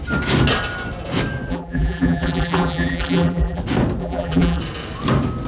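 Someone whistling a slow tune of held notes that step gradually higher, over irregular sharp knocks and clatter from construction work.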